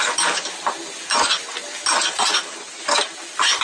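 Spoon scraping and tapping against the inside of a metal cooking pot as thick cooked masala is scooped out onto a plate: a string of short, irregular scrapes and clinks.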